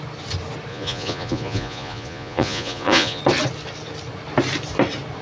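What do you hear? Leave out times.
Large kitchen knife slicing and scraping through a pineapple's tough rind on a wooden cutting board, a quiet rasping.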